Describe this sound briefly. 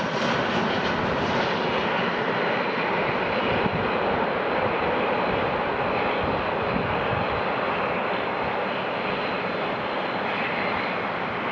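Airbus A320-212 jet engines (CFM56) on landing approach.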